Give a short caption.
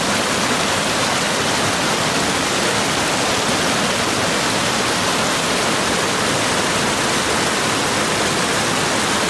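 Shallow mountain creek rushing over rocks.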